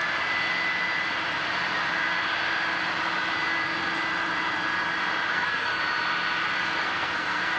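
Boeing 747-400's four turbofan engines running at taxi power: a steady jet whine with several held tones over an even rush.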